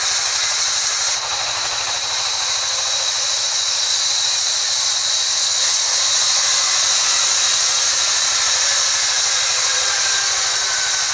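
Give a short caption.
Vertical band sawmill ripping a thick timber beam lengthwise: a loud, steady sawing hiss over the machine's running drone.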